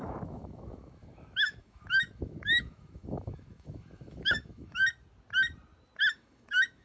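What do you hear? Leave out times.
Keel-billed toucan calling.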